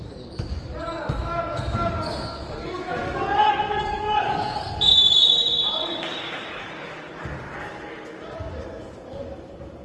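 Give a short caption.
Live basketball in an echoing sports hall: a ball bouncing on the hardwood court, shoes squeaking, and players and spectators shouting.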